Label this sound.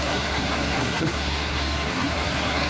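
truck engine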